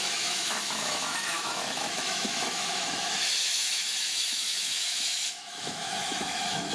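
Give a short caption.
GWR 4300 class 2-6-0 steam locomotive No. 5322 hissing steam from its open cylinder drain cocks as it moves off.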